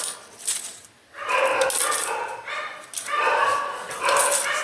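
Pet dogs barking in a run of drawn-out barks, with a short break about half a second in. They are barking at another dog that has come by.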